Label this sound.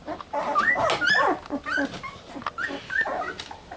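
puppy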